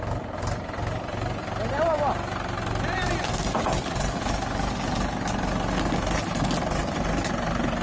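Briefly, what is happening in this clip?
Mahindra 575 DI tractor's four-cylinder diesel engine running steadily as the tractor drives along.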